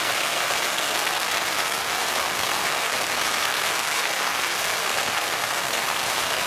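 Steady hiss of heavy rain falling, with the engines of an Airbus A320 taxiing at low power underneath.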